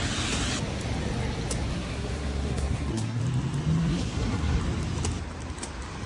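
City street traffic: a steady rumble of vehicles going by, with one engine's pitch rising about three seconds in as it pulls away.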